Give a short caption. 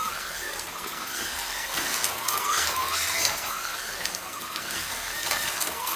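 Scalextric Ford Focus WRC slot car's sidewinder electric motor whining round the track, its pitch rising again and again as it accelerates out of the corners.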